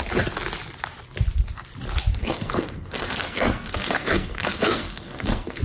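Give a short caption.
Hands kneading and squeezing a large lump of slime mixed with small foam beads: a dense run of small pops and clicks as the slime is pressed and stretched.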